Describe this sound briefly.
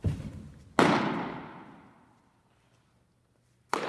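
A pitched baseball smacks into the catcher's leather mitt with a loud pop that rings on through the gym, just after a low thud of the pitcher's stride foot landing.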